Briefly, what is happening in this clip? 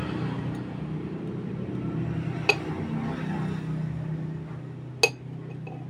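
A few sharp clinks of steel stove parts being handled and set down on the stove's steel top plate.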